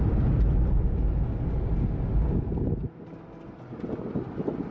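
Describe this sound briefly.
2022 Toyota 4Runner driving over a rough dirt trail: a steady heavy rumble with rattling.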